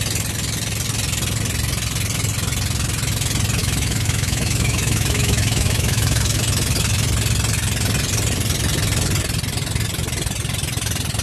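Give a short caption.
Outrigger pumpboat's inboard engine running steadily while the boat is under way, a constant low hum with an even hiss over it.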